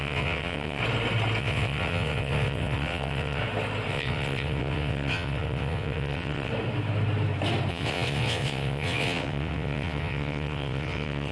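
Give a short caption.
Komatsu D31P-18 crawler bulldozer's diesel engine running under load as the machine tracks across dirt, with short squeaks and clicks from the moving machine.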